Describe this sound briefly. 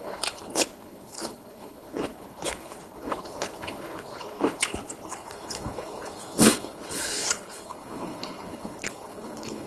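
Close-up chewing and crunching of a mouthful of fermented fish (som pla) eaten with raw chilli and garlic. Sharp crunchy bites come at an irregular pace, picked up crisply by a lapel microphone.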